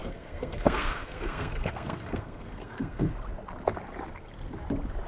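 Wind and water noise around a small open boat drifting offshore, a steady low rumble with water moving against the hull, broken by a few light clicks and knocks.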